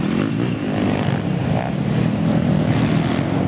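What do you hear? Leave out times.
Motocross bike engines revving hard, the pitch climbing and dropping again and again as the riders shift gears and roll on and off the throttle.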